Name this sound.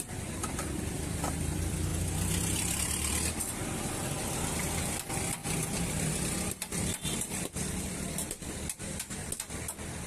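traffic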